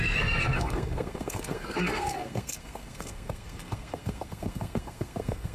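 A carriage horse whinnies at the start and again about two seconds in, then its hooves clop unevenly on the ground.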